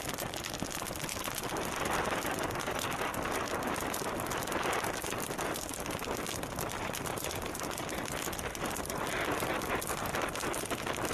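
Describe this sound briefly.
Glowing charcoal poured from a chimney starter into a grill, the coals clattering and crackling.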